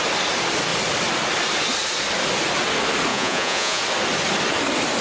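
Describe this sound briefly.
High-pressure washer lance spraying a jet of water against the rear wall of a motorhome: a steady, loud hiss of spray.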